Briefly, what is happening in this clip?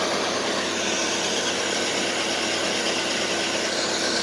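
Vermeer stump grinder's engine running while its cutter wheel grinds wood out of a stump.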